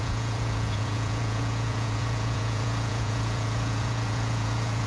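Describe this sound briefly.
Van-mounted drain jetter's engine running steadily, a constant low hum.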